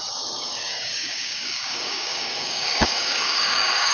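Hot-air plastic welder hissing steadily as compressed air blows through its heated nozzle onto the plastic welding rod, getting a little louder near the end. A single sharp click about three seconds in.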